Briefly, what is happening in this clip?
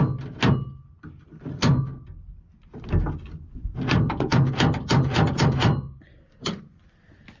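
The freshly greased door latch and handle linkage of a 1973 GMC truck's driver door, worked over and over.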